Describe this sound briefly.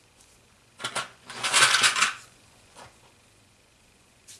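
Small pink plastic box of red sewing clips rattling in two short bursts.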